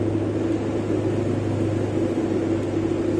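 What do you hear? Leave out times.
TIG welding arc tack-welding a steel rod bracket to a bushing.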